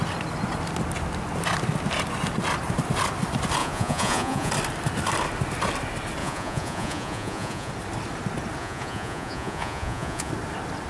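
Horse hooves cantering on an arena's sand footing close by. A quick run of hoofbeats is loudest between about one and a half and five and a half seconds in, then fades.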